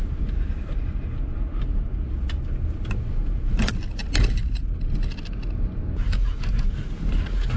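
Car driving on a rough, rutted dirt road: a steady low rumble of tyres and body, with frequent clicks and rattles from stones and bumps. It starts abruptly a moment in.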